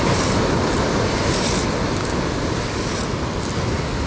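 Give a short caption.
Wind buffeting the microphone over steady surf washing up the beach, with a few short hissy rustles now and then.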